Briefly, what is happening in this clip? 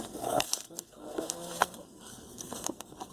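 Clear plastic shrink wrap crinkling as it is peeled off a cardboard board game box. Later come several sharp knocks and taps as the box is handled and its lid lifted off.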